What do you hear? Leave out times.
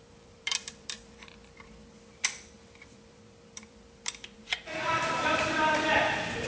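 A handful of sharp clicks and taps.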